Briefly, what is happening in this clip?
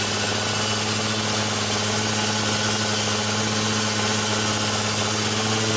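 Division 1 Superkart's 250cc two-stroke twin engine running on a dyno while being warmed up to temperature.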